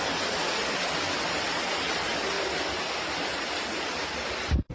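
Floodwater gushing through a doorway into an apartment hallway, a steady rushing of water. It cuts off suddenly near the end, and gusts of wind on the microphone follow.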